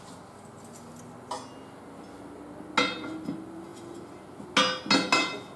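Steel bar of a manual tire changer clanking against the steel wheel rim and the changer's post. One light knock comes about one and a half seconds in, a ringing clank about three seconds in, and a quick run of louder ringing clanks near the end.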